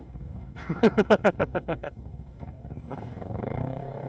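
Motorcycle engines idling with a steady low rumble. About a second in comes a rapid run of about eight short, loud pitched sounds. Near the end a motorcycle engine revs up and holds.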